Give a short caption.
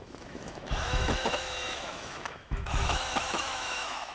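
Makita MUC101D 18V cordless handheld chainsaw running in several short bursts as it cuts through branches.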